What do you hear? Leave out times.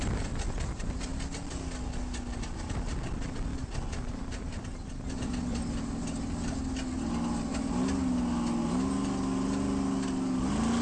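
Off-road race vehicle's engine heard loud from inside the cockpit while driving, over heavy road and wind noise.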